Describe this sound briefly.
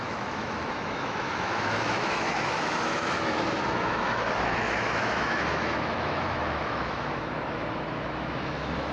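Road traffic going round a roundabout over a steady hiss.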